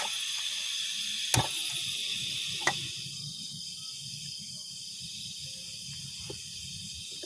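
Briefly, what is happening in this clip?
Crickets chirp steadily throughout.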